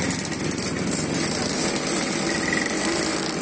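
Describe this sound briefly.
Several Suzuki RGSVX underbone motorcycle engines running and passing at low speed, their revs rising and falling.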